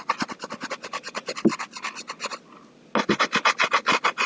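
Wax crayon rubbed quickly back and forth on paper, filling in a coloured area: faint rapid scratchy strokes, about eight a second, with a short pause just past halfway.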